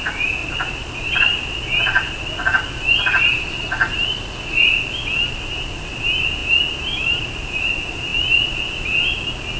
Sring Peepers, Tree Frogs and Loons recorded at 3:30 am on balcony of the inn at Warbler's Roost. Sounds recorded approximately 500 feet from Commanda Creak and 1000 feet from Deer Lake. Sound recording made during the Reveil broadcast of dawn chorus soundscapes for 2020. Recorded with pair of DPA 4060 microphones in a boundary configuration.
Commanda, ON, Canada, 2 May 2020, 03:30